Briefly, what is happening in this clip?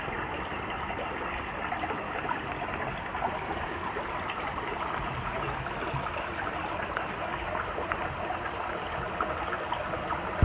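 Shallow rocky creek trickling and burbling over stones, a steady water sound.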